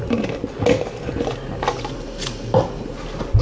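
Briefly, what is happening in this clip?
A few scattered light clicks and knocks over low room noise.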